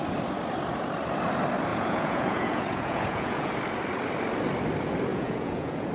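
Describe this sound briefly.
Ocean surf washing up the beach, with wind buffeting the microphone: a steady rushing noise that swells and eases.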